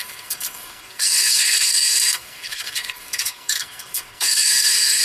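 Milling machine running with a steady high whine in two spells of about a second each, starting and stopping abruptly; between the spells, light clicks and taps.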